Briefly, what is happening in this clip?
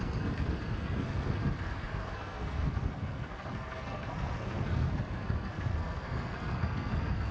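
Twin outboard motors idling under a loud, steady rush of surf and wind.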